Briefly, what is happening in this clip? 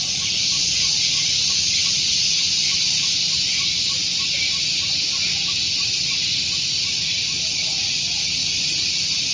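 Cicadas singing in a dense, continuous, high-pitched shrill drone that holds steady without a break.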